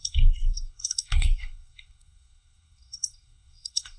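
Computer mouse and keyboard clicks: a cluster of short clicks, each with a dull thud, in the first second and a half, then a couple of faint clicks near the end.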